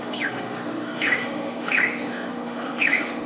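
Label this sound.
budgie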